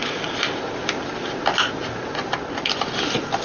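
Small clicks and light paper rustles of tweezers picking tiny number stickers off a sticker sheet and pressing them onto planner pages, with a sharp double click a little under one and a half seconds in.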